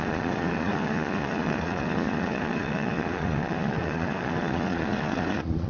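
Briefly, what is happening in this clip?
Sanriku Railway 36-200 diesel railcar running steadily as it moves slowly along the tracks.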